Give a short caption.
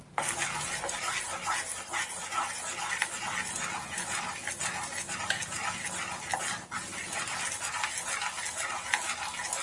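Metal spoon stirring thick puréed squash and butter in a stainless steel pot: a steady run of small scrapes and clicks against the pot.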